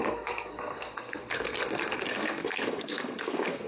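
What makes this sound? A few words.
spoon stirring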